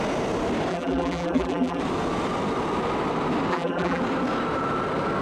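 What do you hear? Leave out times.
Subway trains in an underground station: a continuous loud rumble with wheel and rail noise.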